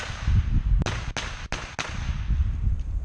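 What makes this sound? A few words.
carbine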